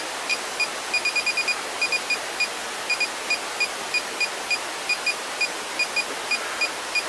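GQ EMF-390 EMF/RF meter's alarm beeping: faint, short high-pitched beeps in irregular groups of one to five. The beeping is set off by a high electric-field reading on the meter.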